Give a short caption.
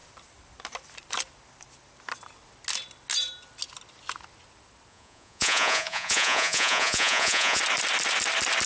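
.22LR rounds fired from an AR-15 with a CMMG .22 conversion kit, semi-automatic.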